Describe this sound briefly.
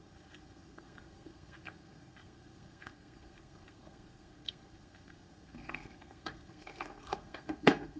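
Close-up eating of a peeled soft-boiled egg.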